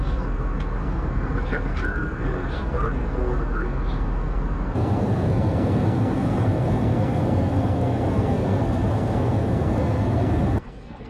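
Jet airliner cabin noise in flight: a steady low engine drone and rushing air, with faint voices in the first half. About halfway through it turns to a louder, fuller rush, then cuts off sharply near the end, giving way to quieter room sound.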